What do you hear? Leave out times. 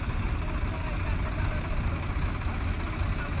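Diesel engines of Swaraj tractors and a JCB backhoe loader running steadily at idle.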